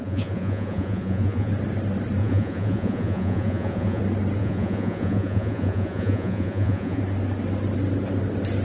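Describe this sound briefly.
Steady electrical hum of commercial kitchen machinery, a low drone with a faint hiss over it, and a couple of faint clicks.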